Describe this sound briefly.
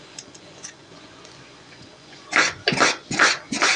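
Kitchen knife cutting through a tomato onto a plastic cutting board.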